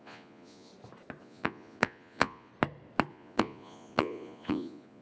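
Lead hammer striking the stuck quill of a Monarch 612 lathe's cast-iron tailstock, about nine sharp blows at roughly two or three a second, driving the seized quill. Another clank near the end.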